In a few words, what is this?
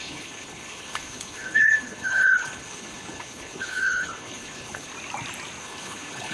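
water splashing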